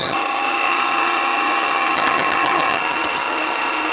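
Hitachi Seiki turret lathe running as a 1-inch drill finishes its hole in a steel bushing blank: a steady machine whine of several tones, with a few light ticks about two to three seconds in. The sound stops near the end as the spindle comes to rest.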